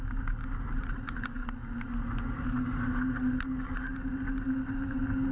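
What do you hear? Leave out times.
Mountain bike with knobbly tyres rolling downhill on a gravel and concrete lane onto tarmac.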